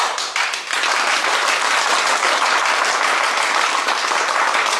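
A crowd bursting into loud, sustained applause, many hands clapping at once, starting abruptly just after the start.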